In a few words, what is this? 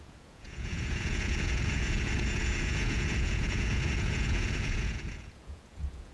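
boat engine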